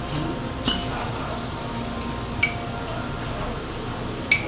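Tableware clinking at a meal: about four sharp clinks of chopsticks, porcelain dishes and glasses, the loudest about a second in.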